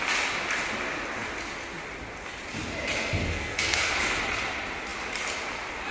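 Ice hockey play: skate blades scraping across the ice, with several sharp clacks of sticks and puck.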